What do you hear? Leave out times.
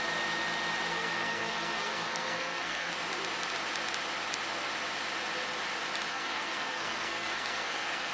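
Boom truck's engine and hydraulic crane running steadily as the boom lifts a pallet of asphalt shingles onto the roof.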